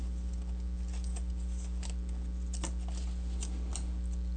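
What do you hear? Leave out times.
Scattered faint clicks and taps of fingers handling a Chromebook trackpad and its ribbon cable in the open laptop chassis.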